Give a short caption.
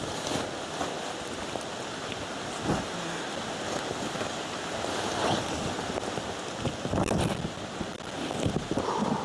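Heavy rain falling steadily, an even hiss.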